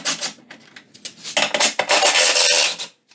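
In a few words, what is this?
cordless ratchet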